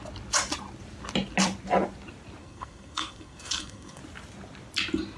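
Close-miked mukbang eating sounds: a person slurping and chewing stir-fried noodles (pansit guisado), in several short, wet bursts with quiet between them.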